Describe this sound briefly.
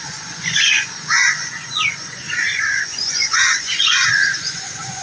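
Birds chirping: many short, scattered calls, one after another.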